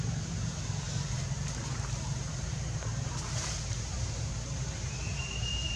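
Steady low outdoor rumble with a faint hiss, and a thin high whistle that comes in near the end.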